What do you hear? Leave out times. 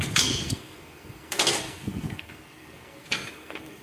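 Metal parts clicking and scraping inside a Nissan RE4R01A automatic transmission case as the clutch drum and gear parts are handled and seated by hand.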